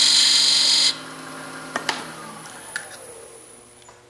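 Parting tool cutting into lignum vitae spinning on a wood lathe, a loud high-pitched scraping for about a second. Then, after a click about two seconds in, the lathe motor's hum falls in pitch and fades as the lathe is switched off and spins down.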